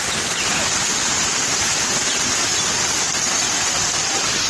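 Steady rain falling on floodwater, an even hiss with no break.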